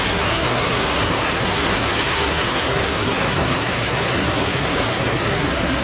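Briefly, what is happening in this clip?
White water pouring over a river dam's spillway, a loud, steady rush that stays even throughout.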